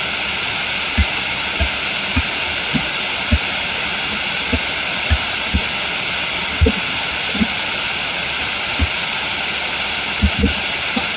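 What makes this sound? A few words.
mouse click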